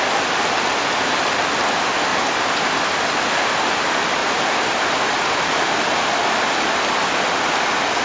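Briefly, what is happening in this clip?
Desert waterfall running full with winter storm runoff: a steady, unbroken rush of falling water.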